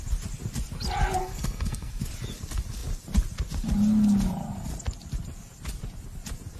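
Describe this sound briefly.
African elephant herd on the move: heavy footfalls and scuffing in dry dust.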